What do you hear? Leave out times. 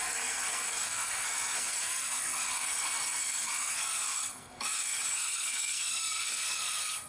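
Northern passenger train running through the station.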